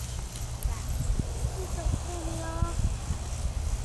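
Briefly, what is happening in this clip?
Wind buffeting the phone's microphone as a low, gusting rumble, with faint voices now and then.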